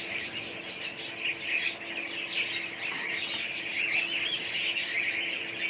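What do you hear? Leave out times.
Dense, unbroken chirping and squawking from many caged birds, with a steady low hum underneath.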